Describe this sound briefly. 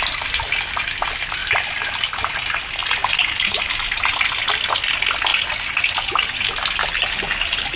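Steady rain falling: a continuous hiss thick with the patter of many small drops.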